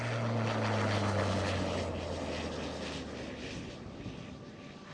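A steady engine drone that grows louder over the first second or so, then fades away.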